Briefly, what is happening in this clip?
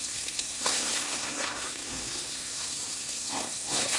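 Garden hose spraying water.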